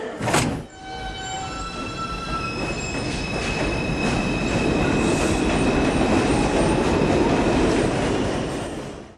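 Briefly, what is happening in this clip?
New York City subway train running on the rails with a continuous rumble, wheels squealing in high steady tones.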